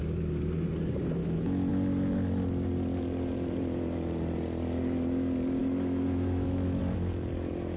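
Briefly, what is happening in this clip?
Small single-cylinder engines of a 125cc mini jeep and a 200cc ATV working hard up a steep dirt hill.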